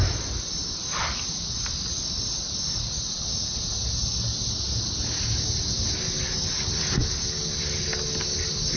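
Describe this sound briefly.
Steady high-pitched chorus of insects chirring.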